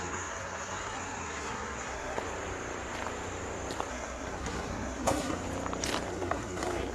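Steady outdoor insect chorus, crickets keeping up a constant high thin drone over a low steady background rumble, with a few scattered footstep clicks after the middle.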